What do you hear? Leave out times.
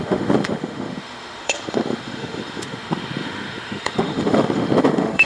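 Gusts of wind buffeting the microphone, with several sharp cracks of a baseball being hit and fielded.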